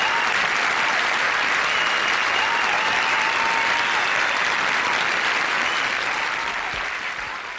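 Audience applauding, a dense steady clapping with a few faint voices in it, fading out near the end.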